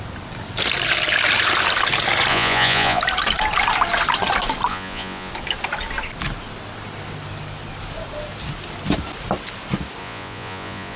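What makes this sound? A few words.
water splashing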